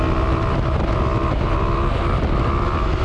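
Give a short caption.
Dirt bike engine ridden hard, its pitch climbing and dropping again and again with throttle and gear changes.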